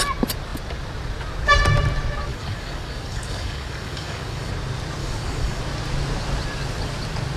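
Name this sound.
knife scraping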